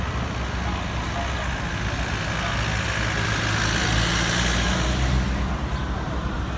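Road traffic: a motor vehicle passes close by, its engine hum and tyre noise swelling to a peak about four seconds in and then fading.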